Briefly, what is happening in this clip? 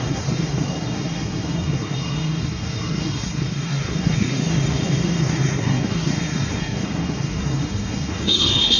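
Steady low rumble of motor traffic.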